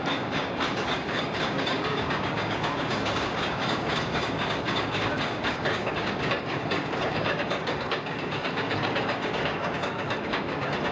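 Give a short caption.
Steel stand-up roller coaster train climbing its chain lift hill, the chain and anti-rollback clattering in a rapid run of clicks.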